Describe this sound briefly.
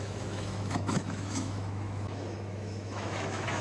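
Snowboard sliding and scraping over indoor artificial snow and along a box, with a few short knocks, over a steady low hum.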